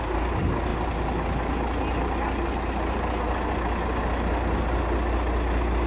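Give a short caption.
Heavy truck diesel engine idling: a steady low rumble that does not change.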